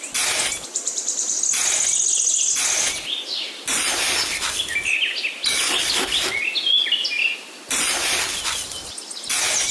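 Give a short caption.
A small wooden-handled tool scraping and digging into damp sand in short, irregular strokes, while small birds chirp and trill at a high pitch.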